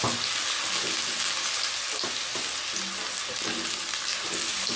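Finely chopped onions sizzling in hot oil in a kadai, with soft scrapes and knocks of a silicone spatula stirring them every so often.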